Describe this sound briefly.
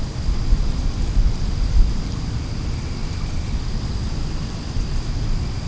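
Thunder rumbling in a thunderstorm over steady rain.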